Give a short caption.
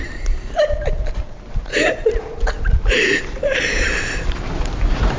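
People laughing and snickering in short bursts, about seven in a row, with pitch sliding up and down.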